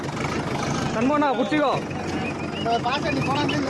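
Farm tractor's diesel engine running at idle, a steady low rumble under the voices.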